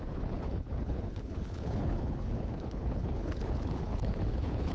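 Strong storm wind buffeting the microphone with rain: a loud, steady rush, heaviest in the low end, with faint scattered ticks.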